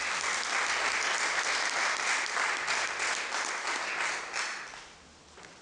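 Audience applauding, dying away about four and a half seconds in to a few scattered claps.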